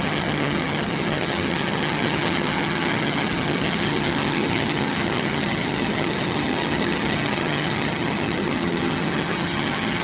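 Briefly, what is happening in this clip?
Container wagons of a long intermodal freight train rolling past, a steady, loud rumble and clatter of steel wheels on the rails that stays even throughout.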